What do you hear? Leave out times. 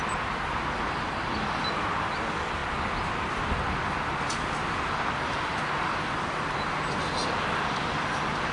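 Jet engine noise of Condor Airbus airliners.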